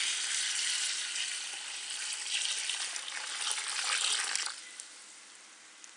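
Water being poured into a pot of mutton cooked in oil, a steady pour that stops about four and a half seconds in and leaves a faint hiss.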